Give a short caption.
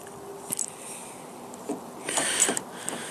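Scraping and clicking of a flush-mount truck bed tie-down's plastic and metal parts as it is rocked and pushed into the bed rail pocket, with its screws backed out to clear the rail's metal lip. The sounds come in several short bursts.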